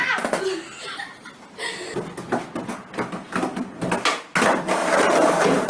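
People laughing hard in irregular, breathy bursts, with a few words mixed in at the start.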